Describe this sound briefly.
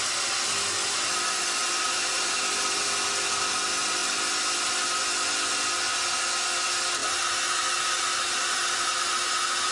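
Citizen Cincom L12 VII Swiss-type CNC lathe machining a brass part.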